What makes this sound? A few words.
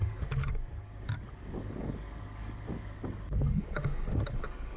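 boat engine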